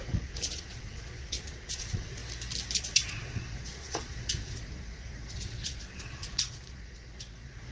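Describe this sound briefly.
Two Russian Blue kittens wrestling on a fleece blanket: their claws and paws scrabble on the fleece in irregular bursts of scratchy, crackling rustles.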